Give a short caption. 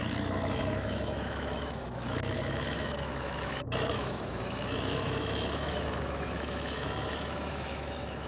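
Crawler bulldozer's diesel engine running as it pushes rock fill, over rushing water.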